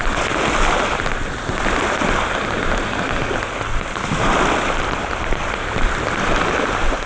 Kopalino, beach - torrential rain
walking along the sea shore in rain with the hood of my jacket on. rain drops drumming on the fabric, muted sound of the waves. rain easing off. (sony d50 + luhd pm-01bins)